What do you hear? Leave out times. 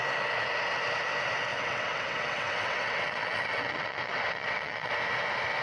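HO scale model diesel locomotive running slowly along the track.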